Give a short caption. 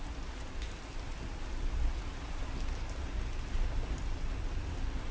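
Rain pattering on a car's windshield and roof, heard from inside the cabin, with scattered drop ticks over a steady low road rumble from the moving car.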